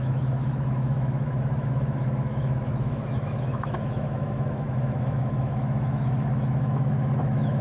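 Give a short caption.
Diesel locomotive running with a steady low engine hum, gradually louder as the train approaches slowly. Birds chirp in the background.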